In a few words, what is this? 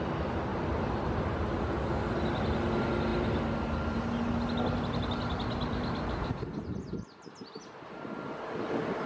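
road traffic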